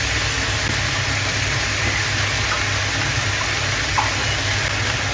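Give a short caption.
Shredded vegetables frying in a nonstick frying pan with a steady sizzle.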